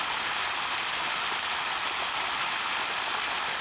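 Steady rushing hiss of running water, even throughout with no breaks.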